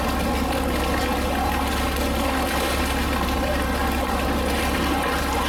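Steady running, trickling water over a constant low hum.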